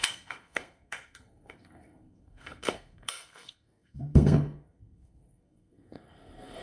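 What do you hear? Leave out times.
Sharp metallic clicks and clacks of a Smith & Wesson M&P 40 pistol being handled for field-stripping.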